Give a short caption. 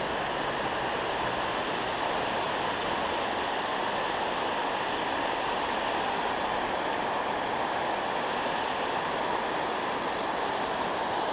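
Steady rushing of river water pouring over a dam spillway and churning in the river below it, an even roar with no breaks.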